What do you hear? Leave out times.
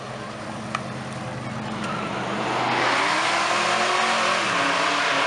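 American muscle car doing a burnout.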